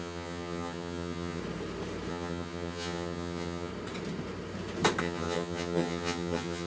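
Knocks, bumps and thumps of a person climbing onto an armchair and up onto a raised bed, a few knocks about halfway in and a cluster in the last few seconds, the loudest near the start of that cluster. A steady low hum runs underneath.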